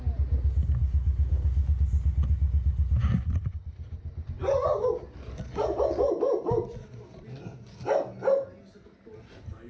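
Motor scooter engine idling with a rapid low throb, which drops away about three and a half seconds in. After that there are a few short, loud barks from a dog.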